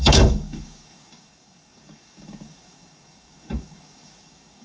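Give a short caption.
Scattered knocks and clunks of a spirit level and a metal parcel tray being handled against each other.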